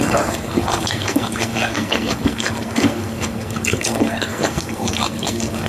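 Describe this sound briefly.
Rice and raita being mixed and eaten by hand from a steel plate: a scatter of faint, soft wet clicks.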